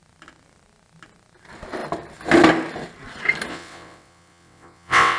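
A backhoe's main hydraulic pump being worked up into place: heavy metal parts scrape and clunk against each other for a couple of seconds, then one sharp metallic clank rings out near the end.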